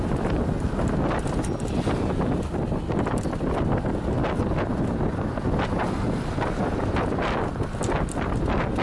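Wind rushing and buffeting against the microphone of a moving vehicle, over a steady low road rumble.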